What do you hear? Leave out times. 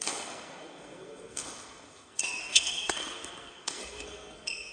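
Badminton play in an echoing sports hall: repeated sharp racket strikes on the shuttlecock and footfalls, with brief high squeaks of court shoes on the floor.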